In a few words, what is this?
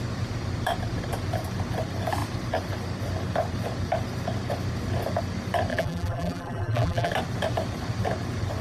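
handling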